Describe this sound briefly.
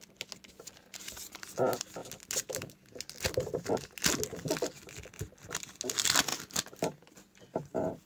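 A Topps WWE Heritage trading-card pack wrapper being torn open and crinkled by hand.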